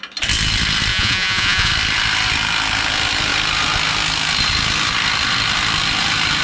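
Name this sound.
impact wrench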